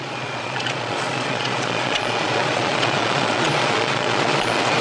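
Steady rushing background noise that grows slightly louder, with scattered light ticks of bolts being handled and started by hand into a transmission bellhousing.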